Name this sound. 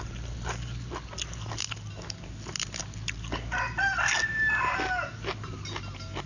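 rooster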